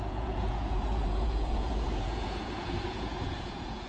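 Wright StreetDeck double-decker bus driving past, its diesel engine giving a deep rumble over tyre and road noise. The sound is loudest in the first half and fades as the bus pulls away.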